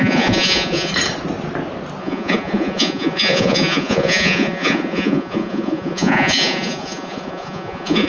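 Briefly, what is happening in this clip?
Clicks, taps and light knocks of a carbon fishing rod and spinning reel being shifted about and set across a small weighing scale on a workbench.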